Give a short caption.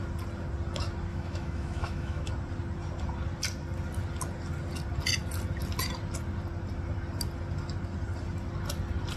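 Eating sounds: a metal spoon clicking against china bowls, chewing, and noodles slurped from a spoon of bakso meatball soup, over a steady low hum.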